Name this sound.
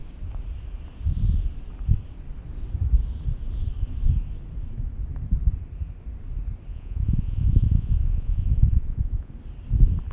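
wind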